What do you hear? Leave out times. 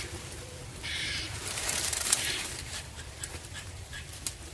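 A crow cawing.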